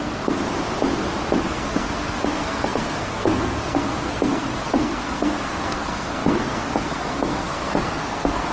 pedestrian bridge, river Mura, Graz - green boots on the pedestrian bridge across the river Mura